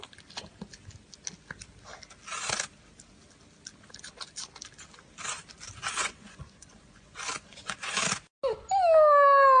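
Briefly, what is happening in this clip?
Husky puppy howling: about six short cries that rise and fall in pitch. A quieter stretch of a puppy chewing an apple follows, with scattered crunching clicks.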